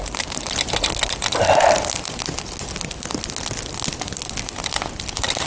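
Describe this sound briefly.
Newly lit twig fire crackling with frequent sharp pops, mixed with the rustle and snap of dry sticks being fed in by hand.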